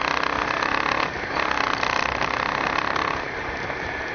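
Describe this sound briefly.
Motorcycle riding on a town street, heard through a handlebar-mounted action camera: the engine note rises and falls with speed over steady wind and road noise.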